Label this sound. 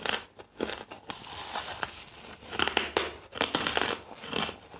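ice crunching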